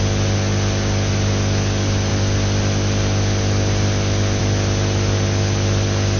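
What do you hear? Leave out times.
Steady electrical mains hum with a layer of hiss, unchanging throughout: the empty sound track of a silent archival film transfer.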